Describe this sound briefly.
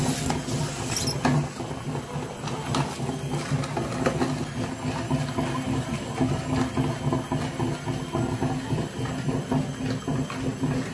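Meat grinder running, its motor humming steadily while the auger turns and grinds a white object fed into the throat.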